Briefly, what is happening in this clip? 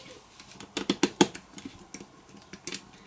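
LEGO Technic plastic parts clicking and snapping as they are fitted together by hand.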